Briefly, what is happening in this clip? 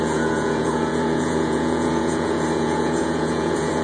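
Polaris RZR side-by-side's engine speeding up as the vehicle accelerates.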